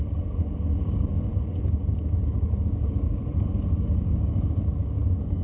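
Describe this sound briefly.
Honda NC700's parallel-twin engine at low speed.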